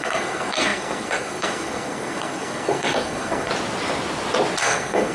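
Irregular light metal clicks and taps from a small engagement part being fitted into the cross feed of a home-built metal lathe, with one sharp click about four and a half seconds in.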